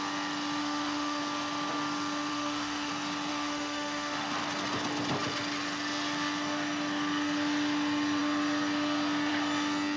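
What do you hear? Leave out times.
FBST-220 milling and sawing machine running under load as a timber is fed through and cut, a steady loud machine drone with a strong constant hum.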